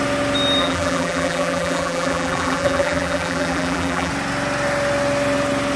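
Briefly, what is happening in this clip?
Small engine of a Tongyang rice transplanter running at a steady speed, a constant drone.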